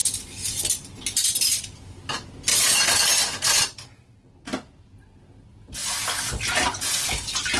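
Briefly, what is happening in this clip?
Kitchen tap running and splashing over dishes as they are rinsed in a sink, coming in uneven spurts with clinks of crockery and cutlery.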